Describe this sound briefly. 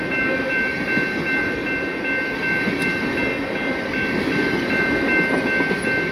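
Loaded freight cars of a passing freight train (gondolas, hoppers and tank cars) rolling by at close range.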